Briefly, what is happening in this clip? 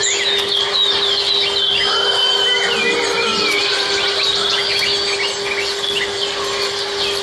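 Many small birds chirping and trilling at once, short high chirps overlapping without pause, over a steady hum.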